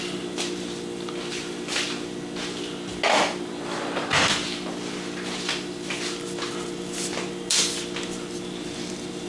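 Scissors cutting open a plastic shipping bag and being handled on a stainless steel table: a few sharp clicks and knocks, the loudest two near the middle, over a steady low hum.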